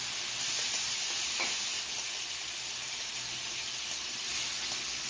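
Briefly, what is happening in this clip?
Marinated prawns sizzling steadily as they fry in hot oil in a frying pan, with a few light clicks scattered through.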